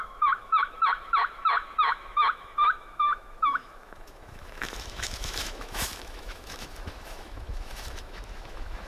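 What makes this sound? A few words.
turkey call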